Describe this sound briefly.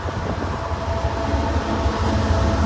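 Union Pacific diesel-electric freight locomotives passing close by.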